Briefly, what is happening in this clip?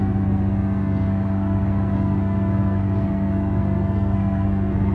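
Heavy diesel engines of an excavator and a semi truck idling: a steady, deep, even hum with no revving.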